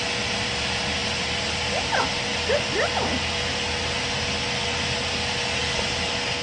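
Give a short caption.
Pet power dryer (high-velocity blower) running steadily: a continuous rushing hiss with a constant motor hum underneath.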